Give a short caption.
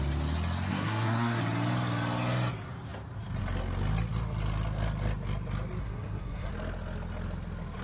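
Unimog 417's six-cylinder diesel engine running under load as the truck crawls off-road.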